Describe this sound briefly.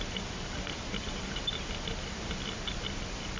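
Audio picked up by an underwater camera towed on a trolling line: a steady rush of water with rapid, irregular clicking and ticking.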